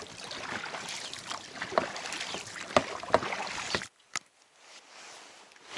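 Oars of an inflatable boat dipping and pulling through water thick with slush ice: repeated splashing strokes, about one a second. The sound drops away abruptly about three and a half seconds in, leaving a faint hiss with one more splash near the end.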